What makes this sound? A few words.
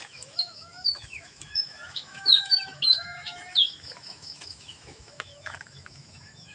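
birds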